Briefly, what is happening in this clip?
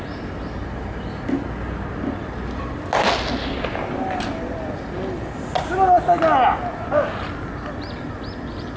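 A sharp crack of a bat meeting a pitched baseball.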